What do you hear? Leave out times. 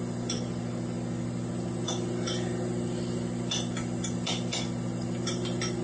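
Microwave oven running with a steady hum while the apple inside sizzles and pops.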